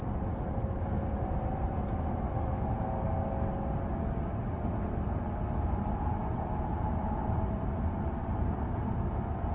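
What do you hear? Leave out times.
Tohoku Shinkansen train running at speed, heard inside the passenger cabin: a steady low rumble and roar of the running train, with a faint whine slowly rising in pitch.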